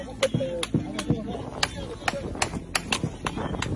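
Gunfire in a firefight: about nine sharp shots over four seconds, unevenly spaced, with voices underneath.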